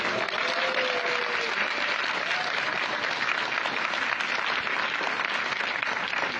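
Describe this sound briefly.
An audience applauding steadily.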